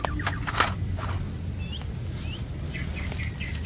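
A few clicks and knocks of plastic toy cars being set into a plastic basket of toys in the first second. Then a few short, high bird chirps around the middle.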